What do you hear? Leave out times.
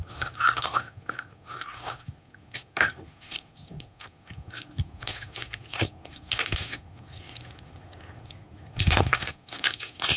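Hands working glitter slime: yellow glitter slime squeezed out of a plastic cup and pressed into a tray of other slimes. Irregular sticky crackles and clicks, some in quick runs, with short quiet gaps between.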